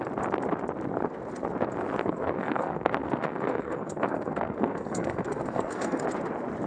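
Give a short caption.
Mountain bike rattling down a rocky dirt trail: tyres crunching over gravel and loose stones, with a dense run of small clicks and knocks from the bike being shaken over the rough ground.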